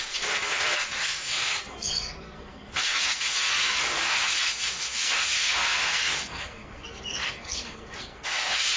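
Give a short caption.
Compressed air blowing through an air gun onto a car's air-conditioning condenser and oil cooler to clean them: a loud hiss in long bursts, with two short pauses.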